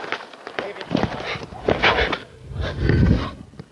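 Scattered thuds of soccer balls being touched and kicked by several players dribbling, with one sharper, louder kick about three seconds in.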